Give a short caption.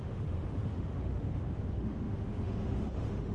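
Steady wind buffeting a moving camera's microphone, over the constant low rumble of car traffic on a busy city avenue.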